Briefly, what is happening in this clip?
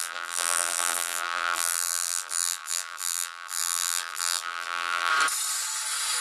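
Wood lathe turning a piece while a hand-held steel turning chisel cuts the spinning wood, a scraping hiss.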